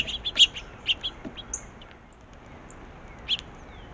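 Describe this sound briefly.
Small songbirds chirping.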